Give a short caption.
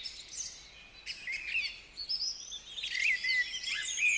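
Several songbirds chirping and twittering together in a forest morning chorus.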